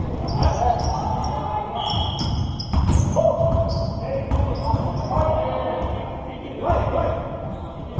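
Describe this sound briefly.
Basketball bouncing on a hardwood gym floor, with sneakers squeaking and players calling out indistinctly, echoing in a large hall.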